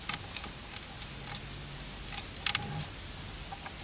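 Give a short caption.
Two European hedgehogs eating, their chewing heard as faint, irregular sharp crunching clicks that come in clusters over a steady hiss.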